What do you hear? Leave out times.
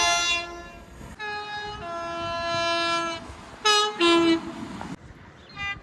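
Train horn sounding a series of blasts that change between a high and a low note, the last few shorter and quieter.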